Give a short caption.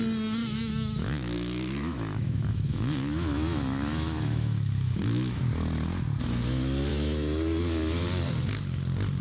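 Motocross dirt bike engine revving hard, its pitch rising and falling over and over as the rider accelerates and shifts through corners.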